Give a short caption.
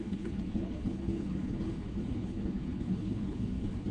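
Airliner cabin noise on the runway: a steady, loud low rumble of jet engines and airframe heard from inside the cabin.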